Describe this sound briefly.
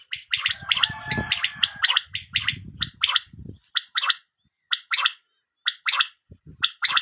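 Common quail calling.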